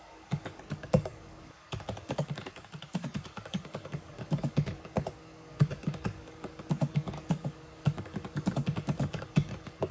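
Typing on a computer keyboard: a quick, irregular run of key clicks with a few short pauses.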